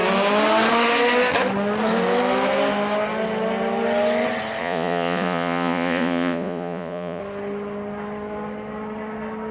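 Two cars, one an Audi S2 with its turbocharged five-cylinder, launching off a drag strip start line and accelerating hard. The engine notes rise through the gears, dropping at gear changes about one and a half and two and a half seconds in, then fade as the cars run away down the strip.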